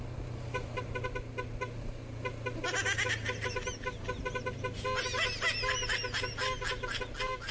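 Motorcycle horn tooting in a fast, dance-like rhythm of several short toots a second, played to get the people riding in the truck ahead to dance. About two and a half seconds in, warbling high tones join it, over the steady hum of the running motorcycle.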